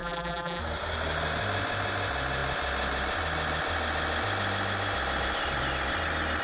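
Radio-controlled MAN 6x6 tipper truck model driving up a dirt pile: its drive whines steadily, rising in pitch and getting louder about a second in as it climbs. A repeating deep bass pattern runs underneath.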